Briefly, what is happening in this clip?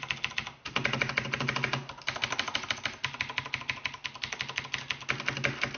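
Typing on a Perixx PX-5200 mechanical keyboard with Cherry MX Blue switches and a plastic backplate.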